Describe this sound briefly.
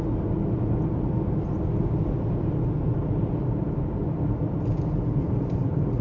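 Steady low rumble of road and tyre noise inside a Lexus UX cabin while cruising on studded winter tyres, with a few faint clicks over it.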